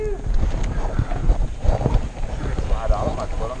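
People's voices: a short vocal sound that rises and falls in pitch at the start, then faint voices, over a low rumble on the microphone of a helmet-mounted action camera.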